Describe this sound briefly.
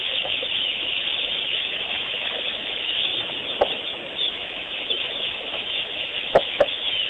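A steady, dense hiss.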